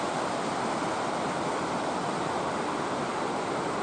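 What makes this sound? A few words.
ambient noise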